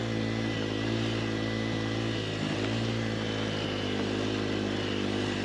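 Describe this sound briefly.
Dirt bike engine running at a steady throttle.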